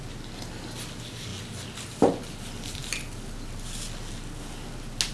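A paper napkin rustling in a few short, crisp bursts as greasy fingers are wiped, with one sharper knock about one and a half seconds in.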